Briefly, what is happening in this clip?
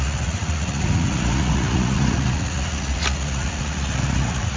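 Street traffic: the steady low rumble of motor vehicle engines.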